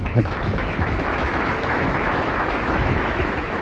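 Audience applauding steadily, dying away slowly near the end.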